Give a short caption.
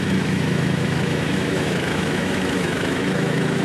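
A PowerSmart 209cc single-cylinder four-stroke walk-behind mower engine running steadily under load, cutting thicker grass with side discharge.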